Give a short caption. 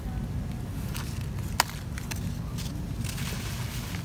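Dry mud being crumbled by hand, with powder and small clumps sifting through the fingers onto a dusty floor. It makes a soft gritty hiss and scattered small crackles and ticks.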